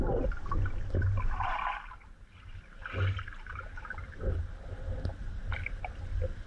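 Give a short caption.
Muffled underwater sound of a river heard through a submerged camera: a steady low rumble of moving water with irregular gurgles and small knocks.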